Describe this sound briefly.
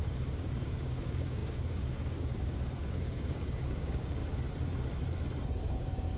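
Helicopter engine and rotor noise.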